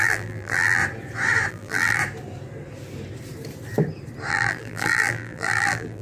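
A crow cawing in a series: five caws about half a second apart, a pause, then three more. About three and a half seconds in there is a single knock of firewood going into the clay tandoor.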